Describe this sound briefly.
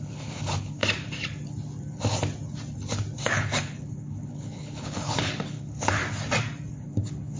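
Kitchen knife slicing raw carrots lengthwise on a plastic cutting board.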